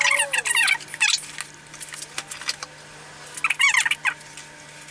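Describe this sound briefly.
A person's voice sped up into squeaky, high-pitched chatter. It comes in short bursts with gaps between.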